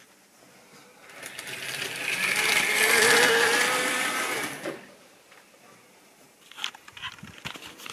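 Model railway locomotive's small electric motor whining as the train runs on the track. It swells over a couple of seconds and fades away. Near the end come a few sharp clicks and knocks as the camera is handled and moved.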